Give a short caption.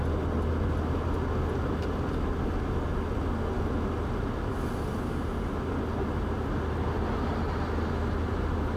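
Road and engine noise inside a car's cabin as it accelerates up a freeway on-ramp: a steady low engine drone with tyre and wind noise.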